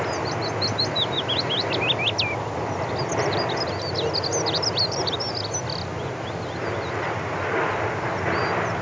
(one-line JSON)
{"title": "Walking Holme truck and bee", "date": "2011-05-29 00:27:00", "description": "parabolic dish recording looking down the valley with close up bees and long grass and a logging truck down driving up a rough track.", "latitude": "53.53", "longitude": "-1.85", "altitude": "393", "timezone": "Europe/London"}